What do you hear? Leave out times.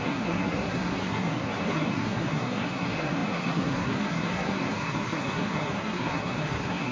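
Diesel engines of an asphalt paver and the tipper truck feeding it, running steadily.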